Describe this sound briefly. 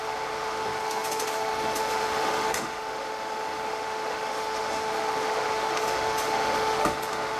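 A kitchen appliance fan whirring steadily with a humming tone, growing slightly louder over the stretch.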